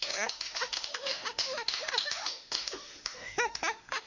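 Scattered sharp hand claps among high-pitched voices and vocalising.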